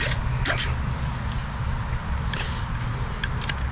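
Folding pruning saw cutting through a wooden dowel with short, gentle strokes near the end of the cut, where the wood pinches the blade: two rasping strokes about half a second apart near the start, a few fainter ones later, and a sharp click at the very end as the piece comes free. A low steady rumble runs underneath.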